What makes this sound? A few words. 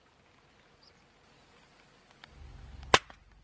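air rifle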